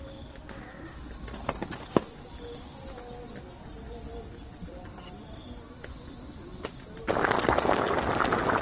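Steady high-pitched insect buzz with a couple of light clicks. About seven seconds in it gives way suddenly to loud bubbling and crackling from a pot of eggs and fish simmering in sauce.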